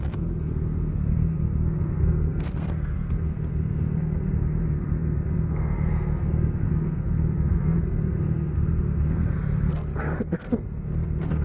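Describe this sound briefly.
Honda CB1000R's inline-four engine running at low speed in traffic.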